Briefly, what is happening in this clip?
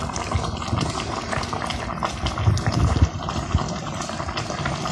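Asam pedas fish curry simmering in a pan: the sauce bubbles with a steady crackle of small popping bubbles.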